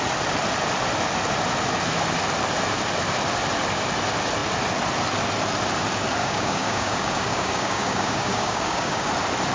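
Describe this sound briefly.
Fountain jets arcing from the sculpture's elephant trunks and splashing into the basin: a steady rush of falling water.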